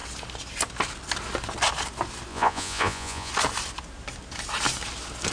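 Paper being handled: pages of a junk journal turned and loose sheets of paper and card moved, giving irregular short taps, flicks and rustles.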